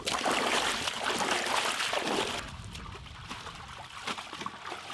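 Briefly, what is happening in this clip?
Whole raw chickens splashing as they are tipped into a large aluminium pot of water and washed by hand.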